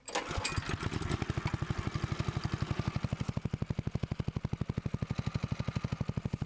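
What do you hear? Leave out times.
Honda 6.5 hp single-cylinder four-stroke go-kart engine breathing through a racing exhaust.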